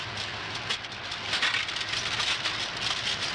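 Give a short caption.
A room full of Linotype hot-metal typesetting machines running together: a dense, steady clatter of many small metallic clicks over a low hum.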